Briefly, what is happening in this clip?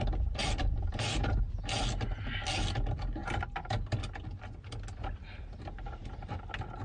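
Ratchet wrench clicking in a quick run of strokes as the 19 mm steering-wheel bolt is backed out.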